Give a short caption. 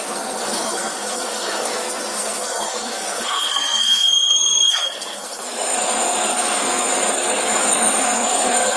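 Five-axis CNC machining center cutting metal, a steady machining noise.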